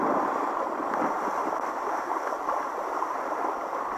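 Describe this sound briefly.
Steady rush of wind and water as a kiteboard skims across choppy water.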